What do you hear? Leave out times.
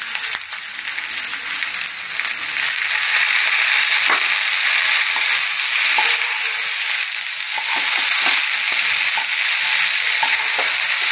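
Idli pieces sizzling in a hot pan while a wooden spatula stirs and scrapes them, with small knocks of the spatula against the pan.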